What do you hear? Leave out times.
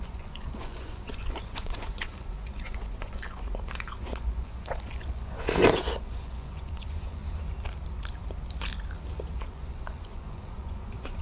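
Close-miked chewing and mouth sounds of a person eating beef-trotter adobo with rice: many small wet clicks and smacks as she chews.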